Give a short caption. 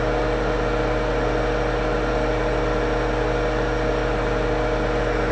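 Steady hum of running workbench equipment, an electric fan or motor with mains hum.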